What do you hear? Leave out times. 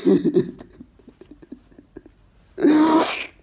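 A man sobbing hard.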